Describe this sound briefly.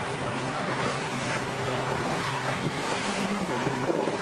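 A boat's engine runs with a steady low hum under wind and the splash of choppy water.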